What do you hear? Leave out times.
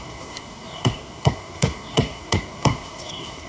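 A wooden stake being pounded into the ground by hand.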